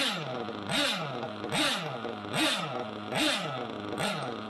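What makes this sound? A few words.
nitro RC engine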